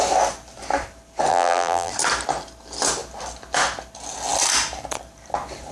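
A small plastic pull-back toy being pulled back and rolled on a wooden table: short bursts of gear whirring and rattling, with scattered plastic clicks and knocks.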